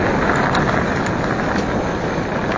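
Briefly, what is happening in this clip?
Mountain bike riding over a dirt and gravel forest track: a steady crunching rush of tyres on the loose surface, with sharp clicks and knocks from stones and the bike scattered throughout.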